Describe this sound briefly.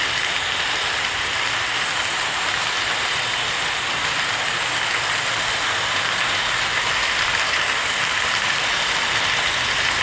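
00 gauge model trains running on sectional track: a steady electric-motor whir and wheel noise, with a few clicks as wheels cross rail joints.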